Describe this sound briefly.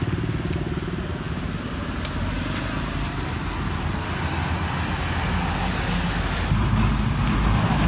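Road traffic.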